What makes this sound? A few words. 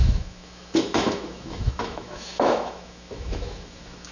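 brad nailer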